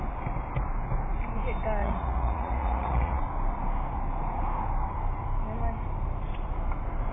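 Steady traffic noise from passing cars on the expressway, picked up by a dashcam inside a stopped car, with two faint clicks about half a second in.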